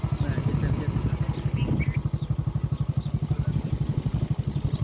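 Engine idling with a steady, fast, even pulsing beat.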